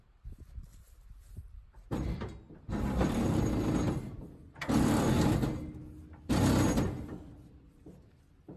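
A rope hauled hard on a New Holland haybine: three loud rasping pulls about a second long each, the first starting a little past one and a half seconds in, with quieter rustling between them.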